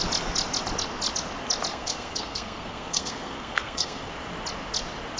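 Small birds chirping: short, high, quick notes, several a second and irregularly spaced, over a low steady background noise.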